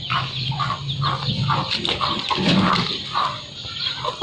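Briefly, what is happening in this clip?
Scattered short animal calls, farmyard-fowl-like, over a steady run of small clicks and rustles.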